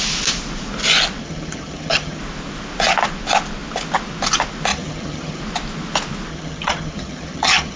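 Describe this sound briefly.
Close-up handling sounds: irregular rustling and scraping with scattered small clicks and ticks, a few sharper ones standing out.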